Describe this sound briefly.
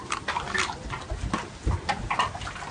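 Dogs chewing hard stick treats.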